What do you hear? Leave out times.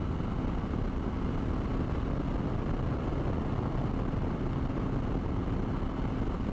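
Kawasaki Ninja 250R's small parallel-twin engine cruising at a steady note, with heavy wind rushing over the microphone at road speed.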